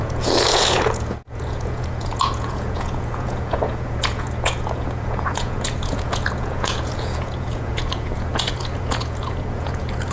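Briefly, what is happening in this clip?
Close-miked eating: chewing and biting, with many small sharp clicks and light crunches throughout.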